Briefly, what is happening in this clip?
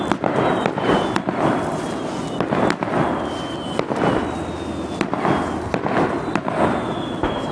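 Starmine fireworks barrage: a rapid run of shell bursts and sharp bangs, with many whistles falling in pitch throughout.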